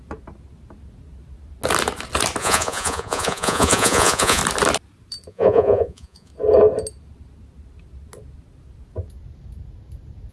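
Plastic wrapping crinkling and tearing for about three seconds, followed by two short, duller sounds about a second apart.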